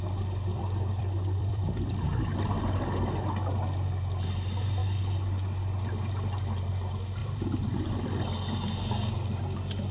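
Underwater sound heard through a diving camera's housing: a steady low hum under an even rushing water noise, with a few faint clicks near the end.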